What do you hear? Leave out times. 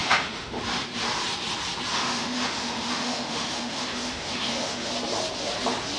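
Chalkboard duster scrubbed rapidly back and forth across a blackboard, wiping off chalk.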